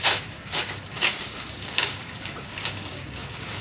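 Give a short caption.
Cardboard box and plastic packaging being handled and rummaged through.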